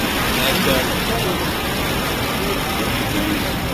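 Steady city street noise: road traffic running as a constant low rumble, with faint voices of people around.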